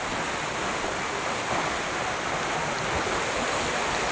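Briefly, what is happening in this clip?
Steady rush of a swollen, muddy stream and water running down rock at a waterfall, an even noise with no breaks.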